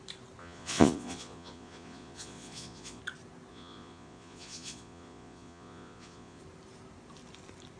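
A glass soda bottle set down on the table with a single knock about a second in, followed by quiet chewing and the soft crackle of a taco being pulled apart in the hands.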